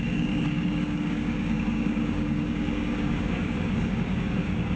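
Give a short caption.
Turbocharged Harley-Davidson V-Rod's liquid-cooled Revolution V-twin running steadily on a chassis dyno, held at an even speed without revving.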